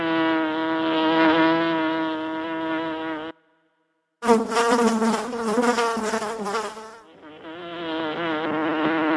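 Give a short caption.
Honey bees buzzing in several separate recordings cut together.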